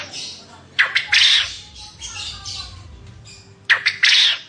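Male contest quail crowing its 'ceketer' call: each call is a couple of sharp clicking notes followed by a harsh rasping burst, given three times, about a second and then about three seconds apart.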